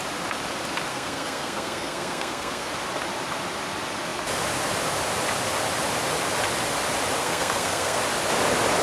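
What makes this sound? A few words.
stream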